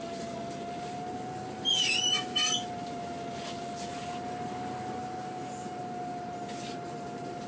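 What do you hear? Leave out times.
Volvo B7TL double-decker bus on the move, heard from inside the lower saloon.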